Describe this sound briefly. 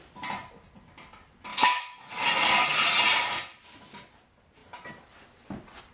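Steel floor jack and jack stand being handled under a car on a concrete floor.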